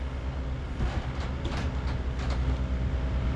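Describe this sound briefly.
Diesel engines of two compact track loaders, an IHI CL35 and a Takeuchi, running steadily under load as they carry a small garage.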